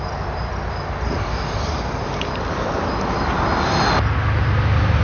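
Insects trilling high and steady over the hiss of road traffic. About four seconds in, the trill stops and a low rumble of passing traffic grows louder.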